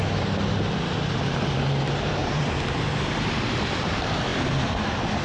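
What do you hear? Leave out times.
Wind rushing over an action camera's microphone on a moving bicycle in the rain, with car traffic passing on wet pavement and scattered small clicks.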